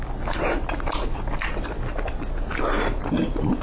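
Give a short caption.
Someone biting into and chewing a soft cocoa-dusted chocolate mochi with mango filling, close to the microphone, with many short, irregular mouth clicks and smacks.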